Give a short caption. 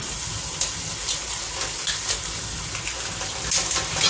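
Eggs cracked against a cast-iron Dutch oven and dropped into food sizzling in it.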